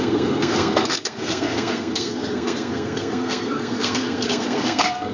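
Workshop machinery running with a steady hum, with irregular light metallic clinks as a sheet-steel motorcycle mudguard is handled in a press die.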